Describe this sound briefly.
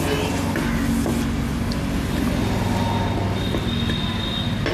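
Ginger-garlic paste sizzling as it fries in a hot clay pot, stirred with a perforated steel ladle that scrapes and taps against the pot.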